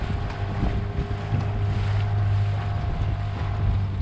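Small boat's motor running with a steady hum as it moves across choppy water, with wind buffeting the microphone.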